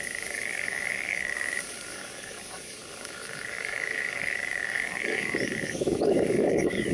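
Pond frogs calling in long, high trills a couple of seconds each with short gaps between. In the last two seconds a louder rustling noise comes in over them.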